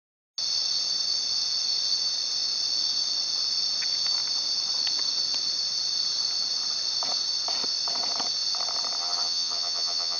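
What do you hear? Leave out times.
Steady, shrill chorus of insects, several high-pitched tones held without a break.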